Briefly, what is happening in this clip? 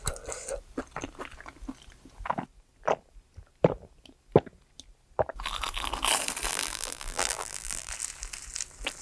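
Close-up biting, crunching and chewing of fried, crumb-coated cheese balls.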